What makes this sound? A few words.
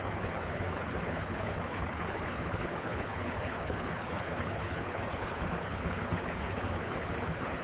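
waterfall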